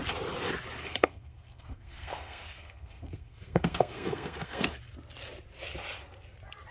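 A plastic scoop digging into dry chicken feed in a plastic bucket and the feed poured into a feeding bowl: grain rustling and scraping in several short goes, with a few sharp clicks of the scoop against the bucket.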